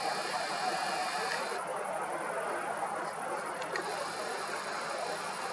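Steady, even urban background noise with no distinct events, the low hum of distant city traffic.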